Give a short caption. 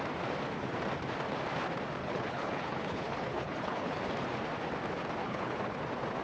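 Steady rushing wind noise on the microphone of a motorcycle riding at highway speed, with road and engine noise mixed in.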